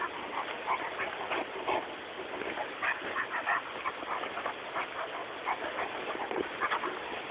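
Dogs at play, faint short yips and whimpers coming several times a second, with one louder sharp sound about six and a half seconds in.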